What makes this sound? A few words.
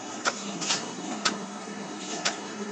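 ticking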